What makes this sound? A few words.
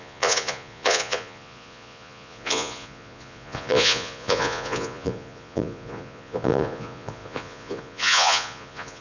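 power drill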